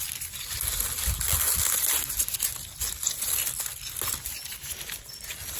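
Rustling of wild garlic leaves and dry leaf litter as a gloved hand works through the plants picking the flower stalks, with a few sharp clicks and low handling bumps.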